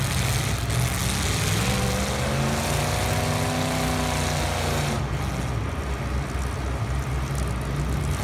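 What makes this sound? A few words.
car engine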